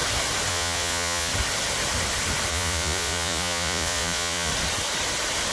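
Water cascading down a tiered rock waterfall: a steady rushing noise, with a low rumble underneath and a soft thump a little under one and a half seconds in.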